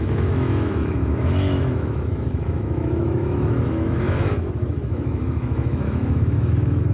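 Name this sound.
engine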